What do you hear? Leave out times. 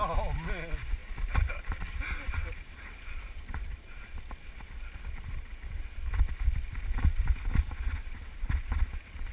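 Mountain bike rattling and thudding down a rough, rocky, snow-covered trail, picked up by the rider's GoPro as a low rumble with many knocks and wind on the microphone.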